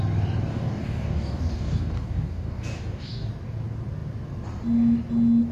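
Engine oil pouring from a plastic jug through a funnel into a motorcycle engine's oil filler, a steady low rush. Faint bird chirps come and go, and two short low hums sound near the end.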